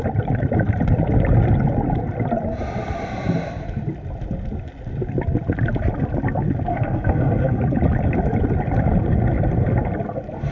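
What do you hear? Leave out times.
Scuba diver breathing through a regulator underwater.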